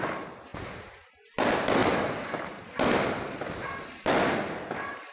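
Diwali firecrackers going off, about six loud bangs spaced a second or so apart, each trailing off in a long echo.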